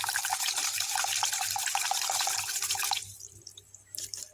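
Water splashing and dripping in a bowl as a hibiscus cutting is swished through it to rinse soil off its new roots. The splashing stops about three seconds in.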